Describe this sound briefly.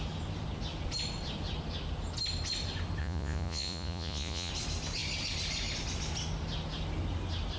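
Small birds chirping.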